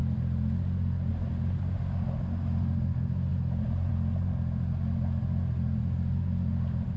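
A 250 hp outboard boat engine idling, a steady low drone, easing off in level near the end.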